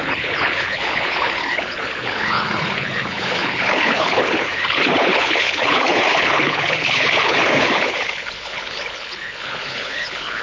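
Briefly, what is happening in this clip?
African elephants splashing and wallowing in a waterhole. There are loud surges of splashing water several times.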